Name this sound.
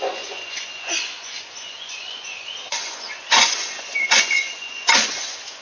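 garden tool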